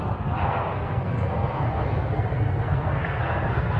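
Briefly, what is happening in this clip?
Airliner's engines passing close by.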